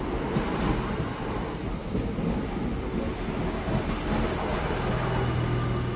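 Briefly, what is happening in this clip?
Double-deck electric commuter train running along the platform close by, its wheels clattering over the rails.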